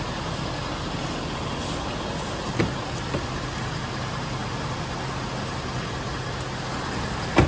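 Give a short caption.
Ford F-250's 6.7-litre Power Stroke V8 turbodiesel idling steadily.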